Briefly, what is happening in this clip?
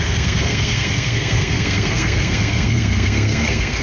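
Steady rumble of road traffic, with motor vehicles or motorcycles running, and a few faint knocks.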